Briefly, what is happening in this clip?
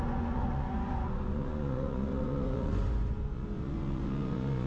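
BMW M3 F80's twin-turbo inline-six pulling hard at track speed, heard from inside the cabin.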